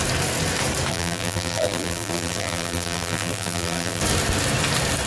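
Rice frying in a wide metal wok over a full-high gas flame: a steady sizzle, with a few light clicks of the spatula against the pan.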